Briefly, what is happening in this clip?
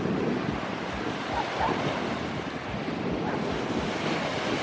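Small ocean waves breaking and washing up on a sandy beach in a steady surging hiss, with wind rumbling on the microphone.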